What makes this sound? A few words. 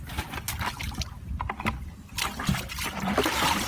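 water splashing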